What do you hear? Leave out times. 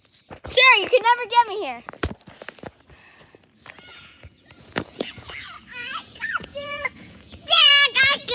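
Children shouting and squealing at a high pitch.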